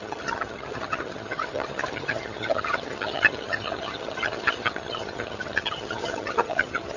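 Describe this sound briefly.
Chickens clucking faintly in short, scattered calls, with a few light knocks.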